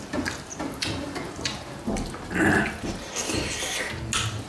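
Eating sounds of rice and dal being eaten by hand from steel plates: fingers mixing food against the metal, with scattered small clicks and mouth sounds. A short vocal sound comes about two and a half seconds in.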